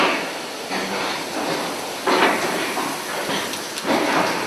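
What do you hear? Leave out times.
A lift car travelling in its shaft.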